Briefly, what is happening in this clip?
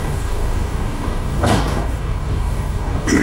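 Bus engine and cabin noise heard from inside a moving bus: a steady low rumble.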